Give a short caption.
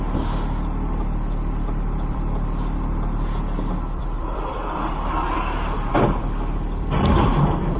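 Steady low drone of a car running on the road.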